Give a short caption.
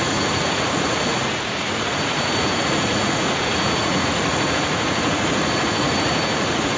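Gas generator running steadily: a loud, even rushing noise with a few steady tones on top, one of them a high whine.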